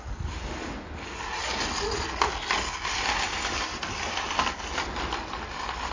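Plastic toy car rolling over concrete paving blocks as a child pushes it, its wheels rattling with scattered clicks.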